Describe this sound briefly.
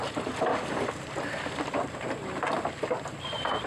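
Swamp water buffalo hooves knocking and scraping irregularly on a wooden log ramp as the animals climb out of the water.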